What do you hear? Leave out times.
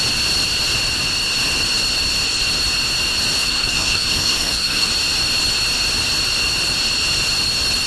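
JASDF F-15J's twin Pratt & Whitney F100 turbofan engines running with a steady high-pitched whine over a rushing roar.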